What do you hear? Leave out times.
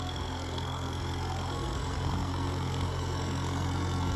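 Kubota M6040SU tractor's diesel engine running steadily under load as it drags a disc plough through wet paddy mud.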